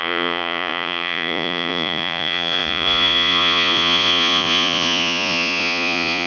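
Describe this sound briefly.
Boeing E-3A AWACS on landing approach.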